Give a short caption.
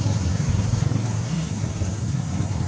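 An engine running steadily at idle, a constant low hum with no changes in speed.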